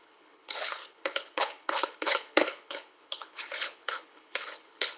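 Metal utensils scraping and tapping against a bowl and a glass baking dish as mashed potatoes are scooped out and dabbed into place. It comes as a quick run of short scrapes, two or three a second, starting about a second in.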